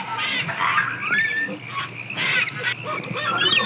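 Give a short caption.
Macaque monkeys calling: many short squeaks and squeals, rising and falling in pitch, one after another, over a faint steady high tone.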